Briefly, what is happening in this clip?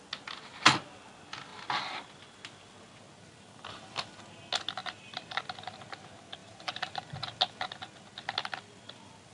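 Typing on a computer keyboard.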